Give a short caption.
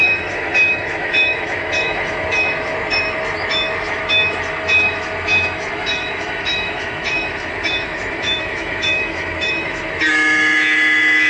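Onboard sound system of an HO scale MTH Milwaukee Road Little Joe electric locomotive running.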